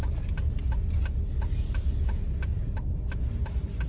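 Jeep's turn signal clicking steadily, about three ticks a second, over the low steady rumble of the car inside the cabin.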